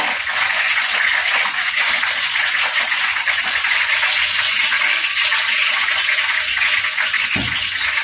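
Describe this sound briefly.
Hot oil sizzling steadily as breaded chicken cutlets deep-fry.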